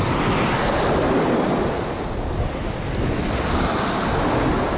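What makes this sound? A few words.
surf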